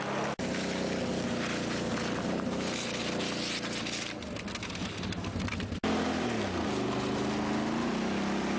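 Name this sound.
ATV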